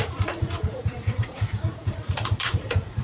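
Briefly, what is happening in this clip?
Thin clear plastic crackling and clicking as hands handle it around a potted coconut husk: a few sharp clicks.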